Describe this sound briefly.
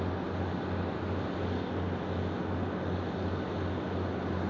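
Steady jet noise from the Airbus A300-600ST Beluga's twin turbofans as the freighter rolls on the runway and taxis, with an even low pulsing underneath.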